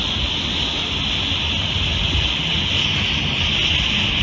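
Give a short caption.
Category 1 Red Flame ground firework burning with a steady hiss.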